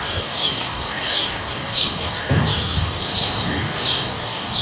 Morasko, near garbage truck depot - bird activity during light rain
swarms of birds active in a small park nearby. spacey chirps. rosters and peacocks behind the fence voicing their presence. faint sounds of a mass in a church a few hundreds meters away. worker power-washing the trucks on the other side.
Poznan, Poland